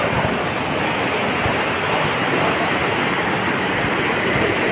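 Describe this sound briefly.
Steady rush of flowing river water.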